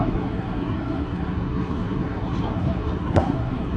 berlin wedding sparrstr.
wedding walks, sparrstr., football area